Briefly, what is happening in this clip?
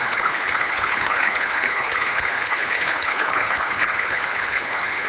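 Audience applauding.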